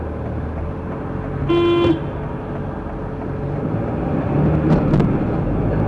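A car horn sounds once, a short toot of about half a second, about two seconds in, over the steady running noise of a car on the road.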